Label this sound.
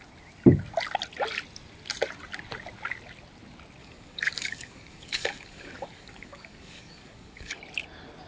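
kayak paddle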